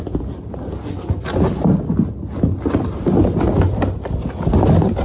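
Cardboard box being opened and handled: flaps and tape rustling and scraping, with irregular knocks, the sharpest about one and a half seconds in.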